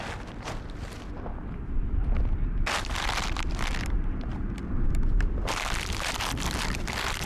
Nablus dump, walking through plastic material
project trans4m orchestra
אזור יהודה והשומרון, 1 August 2010